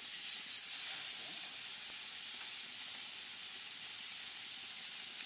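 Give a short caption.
Marinated boneless chicken thighs sizzling on the hot grates of a gas grill.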